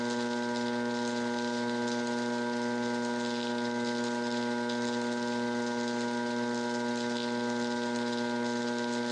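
South Bend lathe running at a slow spindle speed of about 61 RPM on its retrofitted DC drive motor: a steady, pitched hum that holds at one level throughout.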